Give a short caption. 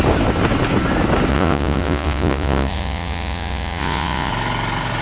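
Outboard-powered fishing boat running across a lake, its engine drone mixed with rushing, splashing water off the hull.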